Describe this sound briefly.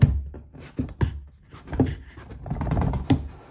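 Cardboard reel packaging being handled on a table: the box scraping and sliding, with irregular knocks as it is set down and turned over.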